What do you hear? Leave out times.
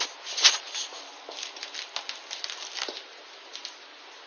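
Irregular small clicks, crackles and rustles of handling noise from the phone being moved about.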